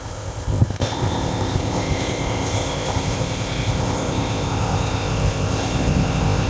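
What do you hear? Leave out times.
Motorcycle engine running under way on a rough dirt road.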